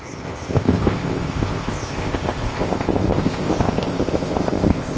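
A vehicle engine running as it drives along a rough dirt track, with rapid low pulsing and wind buffeting the microphone.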